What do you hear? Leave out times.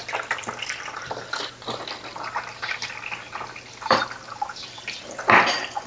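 Knife cutting bell peppers on a wooden cutting board.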